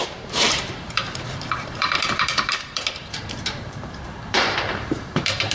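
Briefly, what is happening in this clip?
Speed wrench (hand-cranked brace with a socket) spun to run out the bolts holding the bell housing on a Model A Ford transmission: irregular metallic clicks and clinks of the socket and loosened bolts, coming in clusters.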